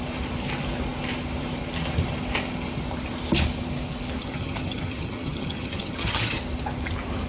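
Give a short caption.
Water boiling in a pan on a stovetop, a faint steady bubbling under a low hum.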